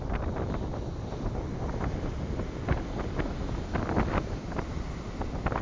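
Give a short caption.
Waves of the Arabian Sea breaking and washing up a sandy beach, with heavy wind rumble and buffeting on the microphone.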